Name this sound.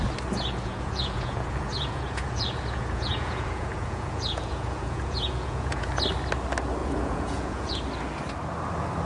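bird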